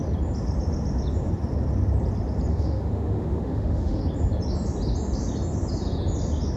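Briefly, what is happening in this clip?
A small songbird singing two long runs of rapid, high-pitched chirps.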